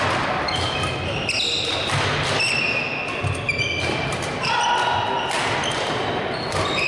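Badminton rally in a sports hall: rackets hitting the shuttlecock now and then, and shoes squeaking in short high chirps on the wooden court floor, over a steady hall din.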